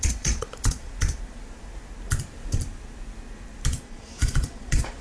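Typing on a computer keyboard: about a dozen separate keystrokes at an uneven pace, with a couple of short pauses.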